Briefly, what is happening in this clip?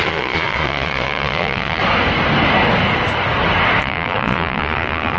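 Low-flying A-10 Warthog jets buzzing overhead: the loud rushing noise of their twin turbofan engines, with a whine that falls in pitch as they pass.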